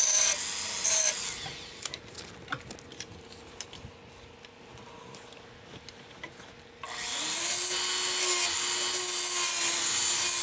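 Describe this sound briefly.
Checkering tool cutting lines into a 1911 grip panel.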